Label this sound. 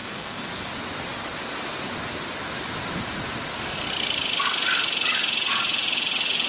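hiss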